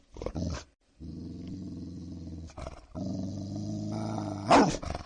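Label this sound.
dog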